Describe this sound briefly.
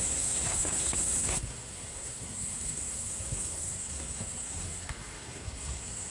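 Steady, high-pitched chirring of field insects, with a low rumble beneath.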